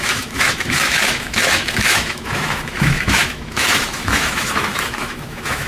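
Clear plastic film over a diamond painting canvas crinkling and rustling as hands smooth it flat, in uneven bursts.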